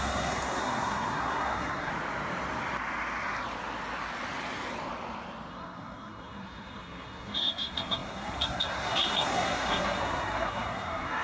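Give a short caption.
Road traffic passing: lorries and cars going by one after another, the noise swelling and fading with each vehicle.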